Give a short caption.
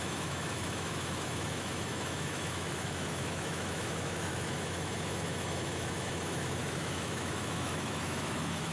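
Cummins QSM11-G4 inline-six diesel engine of a 300 kW standby generator set running steadily at governed generator speed, a loud, even drone with no change in speed.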